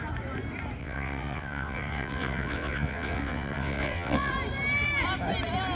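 Background chatter of distant voices, several people talking at once, over a steady low hum. There is a single sharp click about three seconds in.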